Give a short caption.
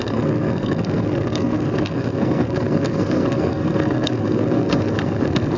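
Steady engine hum and tyre noise inside a car cruising at an even speed on an asphalt road, with scattered faint ticks.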